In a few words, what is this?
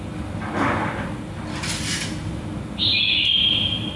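pouring water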